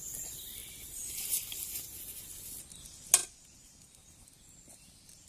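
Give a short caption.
Birds chirping over forest ambience, with scattered sharp clicks and taps.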